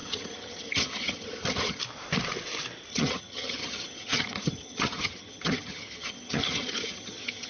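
Sharp chopping knocks, about nine of them, coming irregularly about once a second, as soil and roots at an animal's burrow are chopped and dug out.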